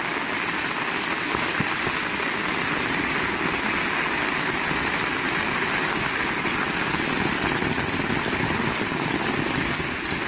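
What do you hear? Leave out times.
Heavy rain pouring down with a steady, dense hiss.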